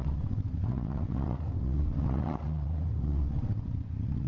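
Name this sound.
car exhaust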